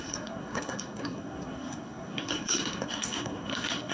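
A man drinking from a plastic soda bottle: faint swallows and small clicks and crinkles of the plastic, with one sharper click a little before three seconds in.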